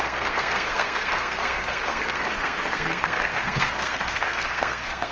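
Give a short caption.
Audience applauding.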